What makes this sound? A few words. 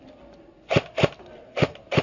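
airsoft gun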